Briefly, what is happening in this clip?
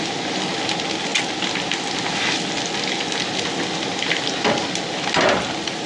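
Eggs and bread frying in a pan on a Coleman propane camp stove, sizzling steadily with scattered small pops.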